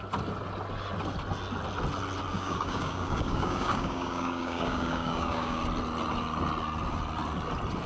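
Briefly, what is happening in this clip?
Small boat's outboard motor running steadily under way, with wind buffeting the microphone.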